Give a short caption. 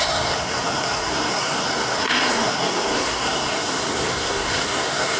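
Wooden baseball bats cracking against balls in batting practice.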